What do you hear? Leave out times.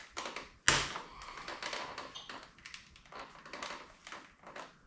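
Hands working on parts in a motorcycle's engine bay: scattered clicks, taps and rustling.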